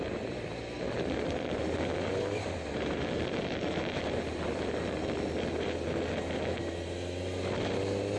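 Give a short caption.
Motorcycle engine and wind rush heard from the rider's camera while riding.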